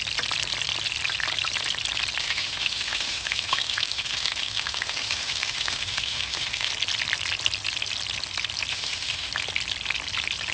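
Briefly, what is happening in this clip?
Meatballs frying in hot oil in a pan.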